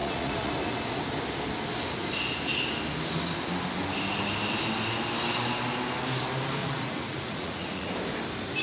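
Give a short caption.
São Paulo Metro train arriving and braking to a stop at the platform.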